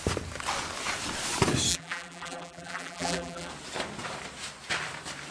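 Footsteps scuffing and thudding on the sandy, soft volcanic-rock floor of a carved tunnel, irregular at first, then quieter, spaced steps after an abrupt change about one and a half seconds in.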